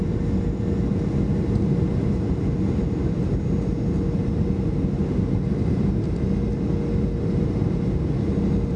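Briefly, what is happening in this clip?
Steady in-cabin noise of a Boeing 737-500 on final approach: the drone of its CFM56-3 turbofan engines and rushing airflow, with a steady hum running through it.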